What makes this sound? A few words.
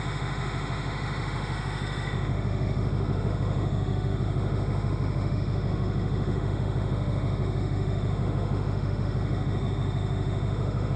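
diesel engine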